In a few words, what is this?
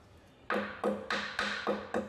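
ratchet wrench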